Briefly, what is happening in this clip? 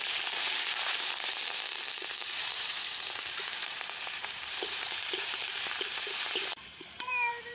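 Food frying in hot oil in a large wok over a wood fire as it is stirred with a wooden spatula: a sudden loud burst of sizzling.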